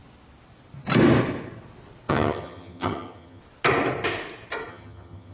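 Rusty cast-iron bread slicer being worked on: a series of about seven sharp metallic clanks, each dying away quickly, the loudest about half a second in and a cluster of them later as a wrench works on a rusted nut of its arm.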